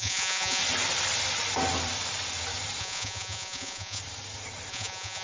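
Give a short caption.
Wet ground onion-tomato masala paste dropped into hot oil in an aluminium kadai.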